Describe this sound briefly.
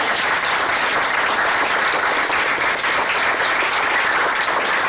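Audience applauding steadily in a room.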